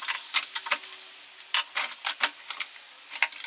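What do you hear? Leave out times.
Dense, irregular clicking and clattering of hard plastic and metal hand tools being handled and set down on a workbench.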